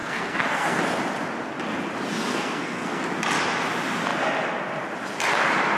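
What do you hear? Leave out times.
Ice hockey play close to the rink boards: repeated thuds and slams of pucks and bodies against the boards, over a continuous scrape of skates on the ice, with players' voices calling out now and then.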